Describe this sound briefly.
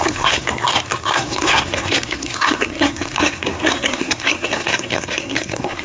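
Close-miked eating sounds: a person chewing and crunching food, with many irregular crisp crackles throughout.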